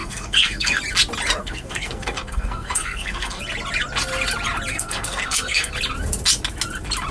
Soundscapes > Nature
pássaros - birds
som de pássaros. sound of birds. Recorded on Thursday, April 25th, around 15:30 pm, with a cellphone microphone in the outdoors (mild weather conditions, with no to little wind), less than a meter away from the source.
field-recording, birds, nature